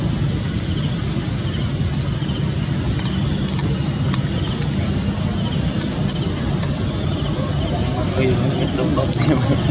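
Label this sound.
insects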